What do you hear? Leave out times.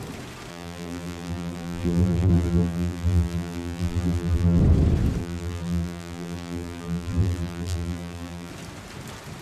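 Thunderstorm.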